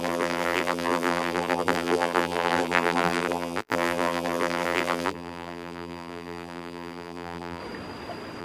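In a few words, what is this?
stream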